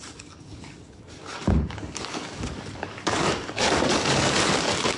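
Plastic mailer and poly packaging bags crinkling as they are handled and pulled apart. The crinkling is faint at first, with a thump just under two seconds in, then grows louder and continuous from a little past three seconds.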